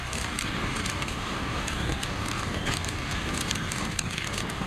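Motorcycle riding along a dirt trail strewn with dry leaves: steady engine and tyre noise, with frequent short crackles and clicks.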